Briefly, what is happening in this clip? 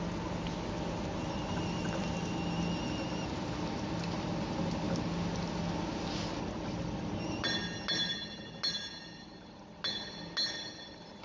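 Uzay 420 band saw cutting through a thick steel pipe, its motor running steadily with coolant pouring over the blade.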